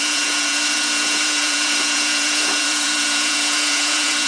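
Benchtop belt sander running with a steady, faint hum while a poplar wood blank is sanded on its 4 by 36 inch belt, with a few faint scuffs of the wood against the belt.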